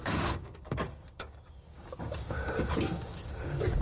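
A Milwaukee cordless power tool runs briefly on a trim fastener at the start, then a plastic interior trim panel clicks and scrapes as it is worked loose and lifted out.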